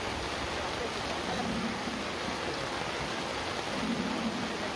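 Steady loud rushing noise, like rain, with faint voices about two seconds in and again near the end.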